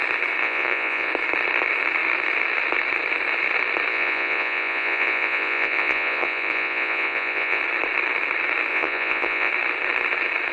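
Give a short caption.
Radio-style static: a steady, narrow-band hiss with frequent crackles.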